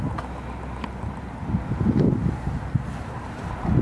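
Wind buffeting the camera's microphone: an irregular low rumble in gusts, strongest about two seconds in and again near the end, with a few faint light ticks.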